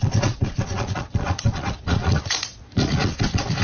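Plastic packaging of a diamond painting kit being handled on a table: irregular rustling and scratching with light taps.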